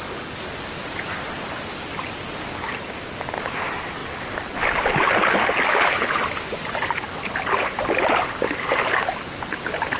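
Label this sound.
water splashing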